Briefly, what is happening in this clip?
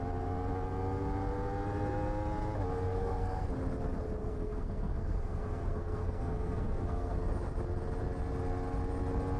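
Sport motorcycle engine pulling hard up through the revs.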